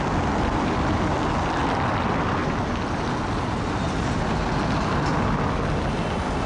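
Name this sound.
siren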